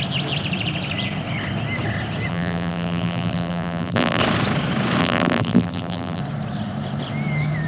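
Small birds chirping and twittering: a quick run of high chirps, then thin warbling notes. About halfway through, a loud rushing noise lasts a second and a half and cuts off with a click.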